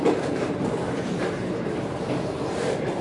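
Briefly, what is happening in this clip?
Passenger train running along the track, heard from inside the coach: a steady rumble and rattle of wheels on rail.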